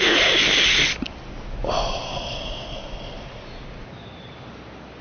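A long, loud hissing draw on a vape pen that stops about a second in, then a softer breathy exhale of vapour that fades away.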